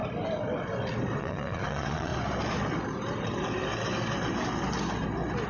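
Toyota Land Cruiser SUV's engine running as it drives slowly past, a low steady rumble, with people talking faintly in the background.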